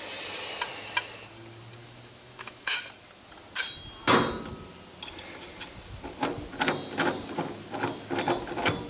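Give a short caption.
Steel parts of a homemade tool stand clinking and clicking as the hook bar is fitted onto its steel rod and the wing nut is worked on the bolt.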